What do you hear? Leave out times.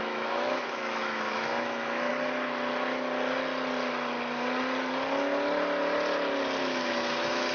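Rat rod doing a burnout.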